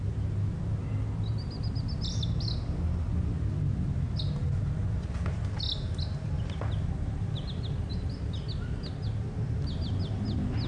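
Young chicks peeping: short, high, falling cheeps in quick runs, beginning about a second in and coming more often in the second half, over a steady low hum.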